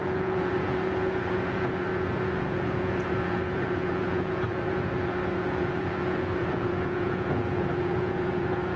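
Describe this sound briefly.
JR 117 series 100-subseries electric train running at a steady speed, heard from inside the carriage: the motor hum holds one unchanging pitch over continuous rolling noise.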